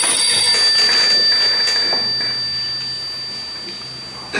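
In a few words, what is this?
telephone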